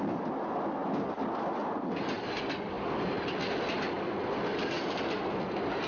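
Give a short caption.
Passenger train running, a steady rumble.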